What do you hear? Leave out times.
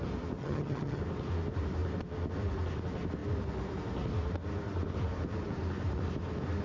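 Dense, continuous barrage of firecrackers and fireworks blending into one loud, constant rumble, with many overlapping pops and crackles throughout.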